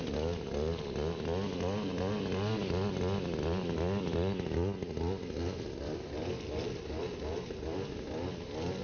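Two-stroke string trimmer engine running close by, its pitch wavering up and down several times a second.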